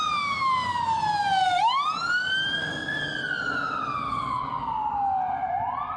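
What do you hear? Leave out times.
Fire apparatus sirens of Boston Engine 37 and Ladder 26 wailing, each cycle rising quickly and falling more slowly.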